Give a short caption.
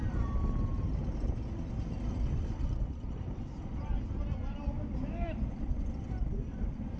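Wind rushing over a bike-mounted camera's microphone at racing speed, a steady low rumble throughout. Indistinct voices from a PA announcer and spectators come through now and then.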